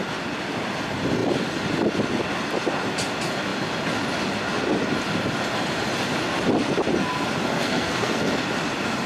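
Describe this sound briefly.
EWS freight train's wagons rolling past at a steady speed, a continuous sound of steel wheels running on the rails.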